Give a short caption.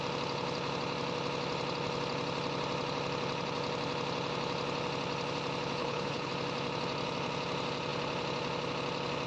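BharatBenz 2828 truck diesel engine idling steadily, heard up close at the fuel pump during a diesel metering unit pressure test.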